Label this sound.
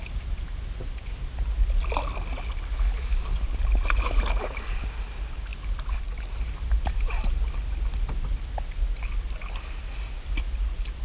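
canoe paddle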